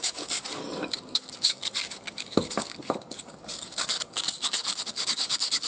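Sandpaper rubbed by hand in quick back-and-forth strokes over a small metal muffler hanger bracket, scuffing the surface so paint will grip. There are a couple of light knocks about two seconds in.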